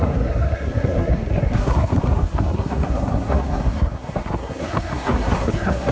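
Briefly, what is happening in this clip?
Motorboat under way: wind buffeting the microphone over the boat's low rumble and water rushing past the hull.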